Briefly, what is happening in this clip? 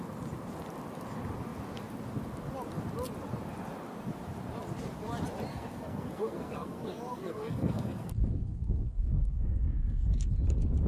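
Distant voices of people out on an open field, with outdoor air.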